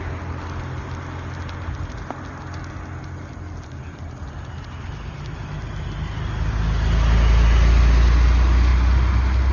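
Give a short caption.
Highway traffic passing close by, vehicles going past one after another in swells that rise and fade.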